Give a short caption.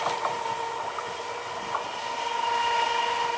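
Indian Railways EMU local train passing close by.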